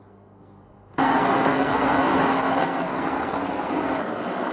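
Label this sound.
hand mixer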